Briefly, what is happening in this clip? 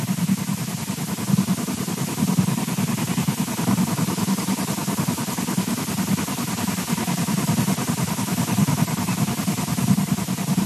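A low, waffling rumble on a bald eagle nest-cam microphone, steady and fluttering throughout, with a faint thin tone in the background.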